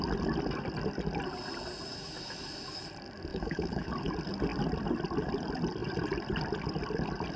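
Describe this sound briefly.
Scuba diver breathing through a regulator underwater. Each breath starts with a short hiss of inhaled air.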